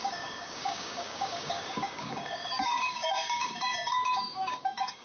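Loose hay rustling as it is forked, then livestock bells clinking and clanking irregularly from about three seconds in as the cattle feed.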